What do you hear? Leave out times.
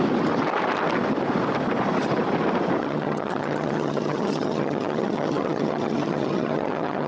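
Steady wind rushing over the microphone of a motorcycle riding along a road, mixed with the bike's running noise.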